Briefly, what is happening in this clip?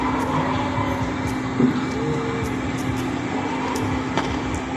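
Steady low background noise with a constant low hum and faint, indistinct distant sounds, with no distinct event standing out.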